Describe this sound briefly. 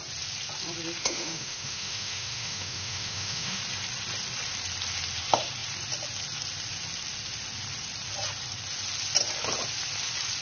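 Sliced potatoes and pointed gourd sizzling in oil in a steel kadai, with a steady hiss.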